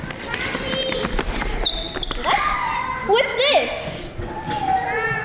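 Children's voices calling and shouting, with thuds and knocks of feet on a stage floor.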